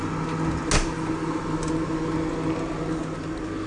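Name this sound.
refrigerator door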